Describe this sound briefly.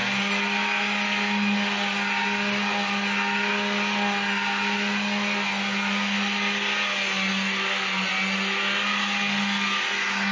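A motor running steadily: a constant low hum with an even hiss over it.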